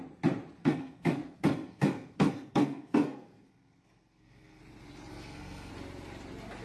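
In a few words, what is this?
hammer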